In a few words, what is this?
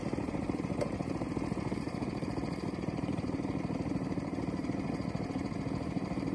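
minibike engine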